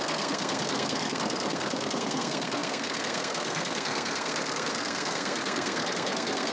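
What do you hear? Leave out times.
SWF multi-head embroidery machine running and stitching: a steady, rapid mechanical rhythm from its needle heads.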